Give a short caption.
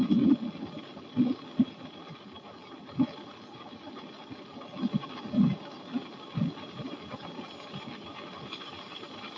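Flexwing microlight trike's engine and propeller droning steadily in cruise.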